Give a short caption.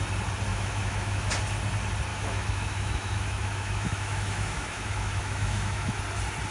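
A steady low mechanical hum, like a motor running.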